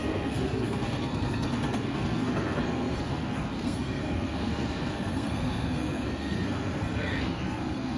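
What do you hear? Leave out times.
Union Pacific intermodal freight train rolling past at the crossing.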